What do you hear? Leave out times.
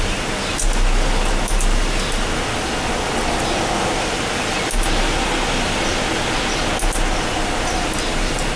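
About a dozen faint, sharp clicks from working a computer's mouse and keys, coming at irregular intervals and sometimes in quick pairs, over near-silent room tone.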